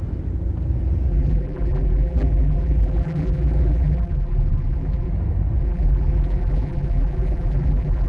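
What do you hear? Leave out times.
A car driving through town streets: a steady low engine and road rumble throughout.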